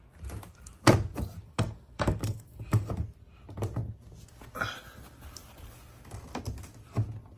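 A string of irregular thunks and knocks from a snake enclosure being handled and its glass front panel closed, the loudest about a second in.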